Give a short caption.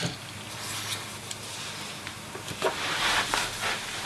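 Hands handling a 3D-printed plastic lightsaber chassis and PCB holder on a desk mat.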